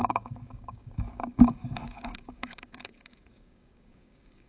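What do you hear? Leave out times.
Seawater splashing and sloshing against a GoPro's sealed dive housing held at the surface.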